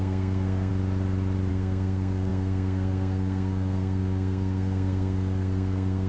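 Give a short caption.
Steady low hum with a stack of higher overtones, unchanging in level.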